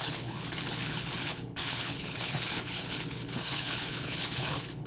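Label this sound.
plastic wrap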